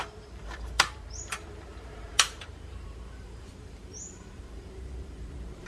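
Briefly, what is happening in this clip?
Portable gas stove being lit.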